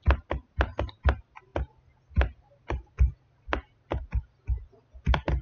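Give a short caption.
Computer mouse clicking repeatedly, about twenty sharp clicks at an irregular pace, some in quick runs of two or three.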